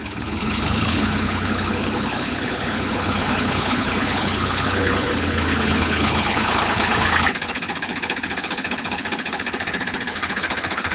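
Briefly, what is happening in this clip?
Farm tractor's diesel engine running steadily near idle.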